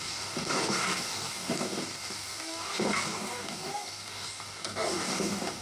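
Chicken curry with freshly added yogurt sizzling in a metal pot while a steel ladle stirs it, mixing in the yogurt with irregular stirring and scraping noises over a steady frying hiss.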